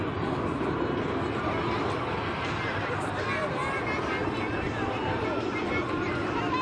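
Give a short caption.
Jet noise from a formation of PZL TS-11 Iskra jet trainers flying a display.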